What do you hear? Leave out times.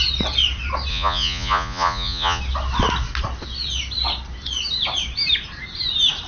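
A flock of chickens clucking and calling.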